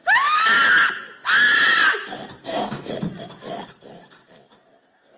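A woman's hog call shrieked at full voice into a microphone: two loud, high calls, the first sliding sharply up in pitch and the second held, then a quick run of short, choppy calls that die away.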